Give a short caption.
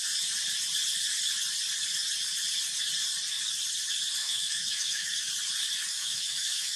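Steady, high-pitched drone of an insect chorus, unbroken throughout.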